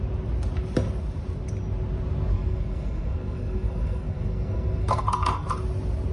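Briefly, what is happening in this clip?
Small clicks and taps of a metal shoe-polish tin being handled.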